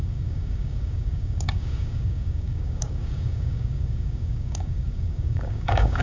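Computer mouse clicks: three single clicks a second or two apart, then a louder double click near the end, over a low steady background hum.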